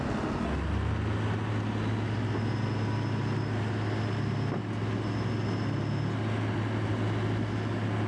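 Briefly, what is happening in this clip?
Diesel engines of a wheel loader and a heavily loaded dump truck working in deep mud as the loader's bucket pushes the stuck truck forward.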